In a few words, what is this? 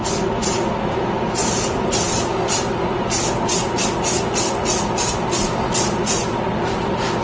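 air blow gun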